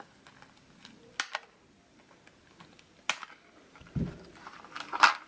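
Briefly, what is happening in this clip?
Side-cutting pliers snip the ties holding a reflective LED band to its packaging card: several sharp clicks with a dull bump in between.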